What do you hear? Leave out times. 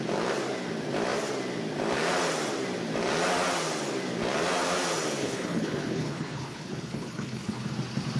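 Honda Blade's 130 cc single-cylinder four-stroke engine, with a free-flow stainless exhaust and gutted muffler, running steadily.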